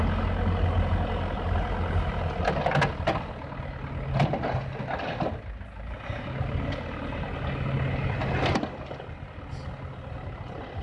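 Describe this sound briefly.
Light dump truck's diesel engine revving up to drive the hydraulic hoist as the loaded bed tips and soil slides out, with several sharp knocks from the bed and tailgate.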